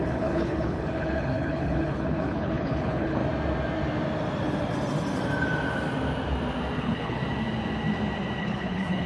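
Toronto subway train running alongside the platform: a loud, steady rumble with long high-pitched tones over it, likely wheel squeal.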